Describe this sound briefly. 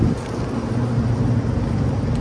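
Steady low mechanical hum outdoors on a rooftop, with two short louder swells of low noise.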